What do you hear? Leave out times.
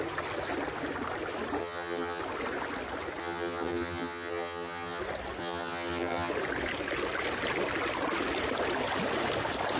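Shallow trout stream running steadily over riffles and around logs.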